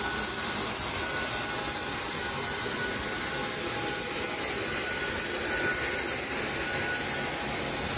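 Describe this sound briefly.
Steady aircraft turbine noise on an airport apron.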